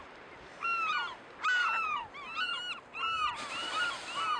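Several gulls calling over and over, short arched cries overlapping one another. About three and a half seconds in there is a hissing rush lasting about a second.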